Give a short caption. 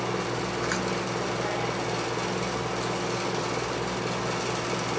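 Steady mechanical hum with an even hiss over it, unchanging.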